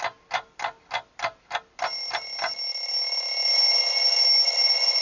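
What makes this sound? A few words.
alarm clock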